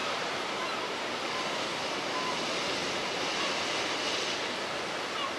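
Steady wash of surf and wind noise, with wind on the microphone of a moving bicycle.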